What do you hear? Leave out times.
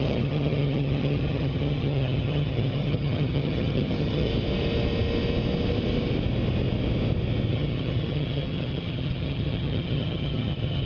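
Triumph Tiger 1050's three-cylinder engine running under way with wind rush.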